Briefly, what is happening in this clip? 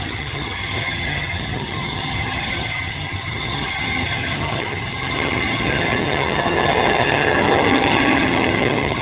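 Passenger train coaches rolling past close by, wheels running on the rails with a steady noise and thin high squealing tones.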